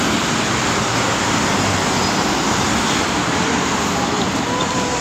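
Steady road traffic noise of cars at a street intersection, with a faint steady tone coming in during the second half.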